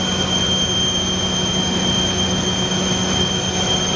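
Enclosed gas turbines of a combined heat and power plant running: a loud, steady roar with two constant high-pitched whines and a low hum.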